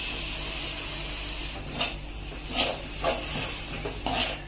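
Pureed spinach poured into a hot steel kadai with a steady hiss for about the first two seconds, then a perforated steel skimmer stirring and scraping the pan in several short strokes.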